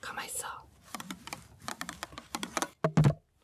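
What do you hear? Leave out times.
Close-miked cosmetic ASMR: crushed pressed eyeshadow powder giving a dense, steady fine crackle.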